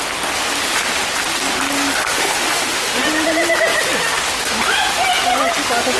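Footsteps on a gravel path, with short irregular crunches, and people's voices talking in the background from about three seconds in.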